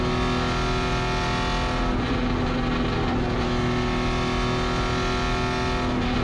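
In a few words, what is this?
race car engine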